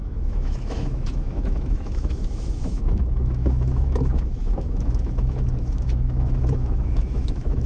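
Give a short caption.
A Jeep crawling slowly over a rocky wash.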